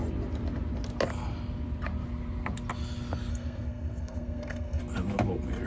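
Scattered small clicks and taps from multimeter test leads and wiring being handled, the sharpest about a second in and another about five seconds in, over a steady low hum.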